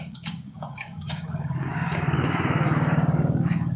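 A motor vehicle's engine passing close by, swelling to a peak about three seconds in and then fading, over a steady low engine hum. A few sharp clicks come in the first second.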